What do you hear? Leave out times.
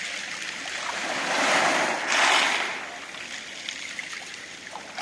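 Sea waves washing up and back over a pebble beach.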